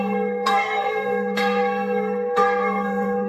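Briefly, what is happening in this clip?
A single bronze church bell cast in 1658 and tuned to G#3, swinging in its wooden belfry frame.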